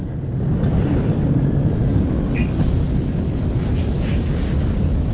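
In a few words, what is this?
vehicle horn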